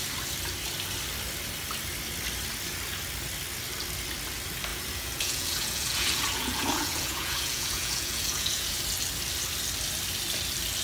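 Water running steadily, a continuous rushing hiss that grows a little louder about five seconds in.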